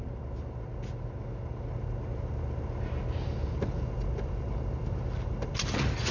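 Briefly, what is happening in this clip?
A low steady hum.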